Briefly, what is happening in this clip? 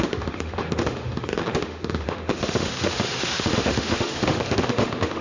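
Aerial fireworks display.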